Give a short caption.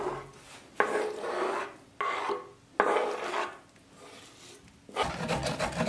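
A kitchen knife chopping soft sun-dried tomatoes on a wooden cutting board in long runs of rapid strokes.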